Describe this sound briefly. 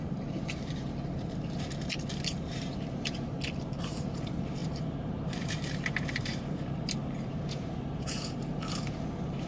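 A person eating a gyro and fries close to the microphone: chewing and biting, with scattered sharp clicks and short crinkly rustles, over a steady low hum.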